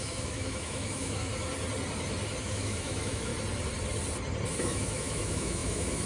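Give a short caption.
Compressed-air spray gun hissing steadily as it sprays paint onto an alloy wheel rim.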